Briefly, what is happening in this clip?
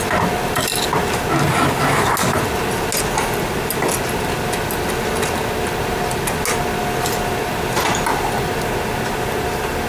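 Light, irregular metallic clicks and taps from handling and adjusting the chime hammers of a brass grandfather clock movement with fingers and a small tool.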